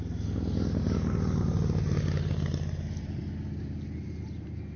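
A motor vehicle's engine running steadily with a low hum, growing louder for a couple of seconds about half a second in, then easing off again.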